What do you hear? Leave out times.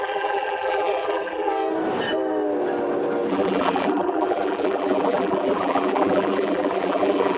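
Diesel locomotive air horn on an approaching train, sounding two long blasts, a short one and a final long one: the long-long-short-long grade-crossing signal. It grows louder as the train nears, and the rumble and clatter of wheels on rail builds under the last blast.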